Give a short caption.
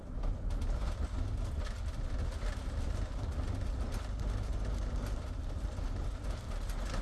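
Mercedes-Benz Sprinter City 45 minibus driving.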